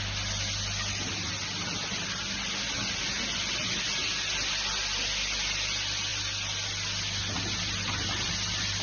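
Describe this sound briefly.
An automatic IV infusion set component assembly machine running: a loud, steady hiss of machinery over a constant low hum, with no separate strokes standing out.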